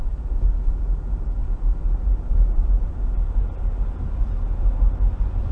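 Steady low rumble of a car driving on wet pavement, heard from inside the cabin, with a brief hiss near the end.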